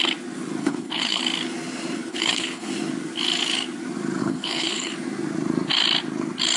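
Domestic cat purring, a steady soft rumble with a breathy hiss roughly once a second as it breathes in and out.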